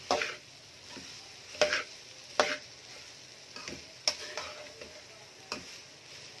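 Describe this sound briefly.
Metal spoon stirring boiled chickpeas in a steel pan of frying masala: irregular sharp clinks and scrapes of the spoon against the pan over a steady sizzle, as the chickpeas are fried (bhunai) in the spices.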